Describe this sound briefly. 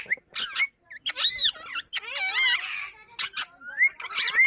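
Yellow Indian ringneck parakeet talking.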